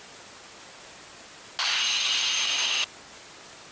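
A burst of radio static on the aircraft's headset audio feed, about a second long, starting sharply about two seconds in and cutting off abruptly, over a low steady hiss.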